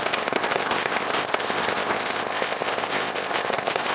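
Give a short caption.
Inside the cabin of a turbocharged VW Gol 1.0 8V four-cylinder, accelerating hard through the gears: the engine note climbs and drops back at each upshift.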